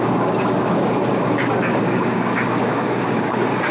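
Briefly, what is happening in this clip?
Aquarium filter bubbling.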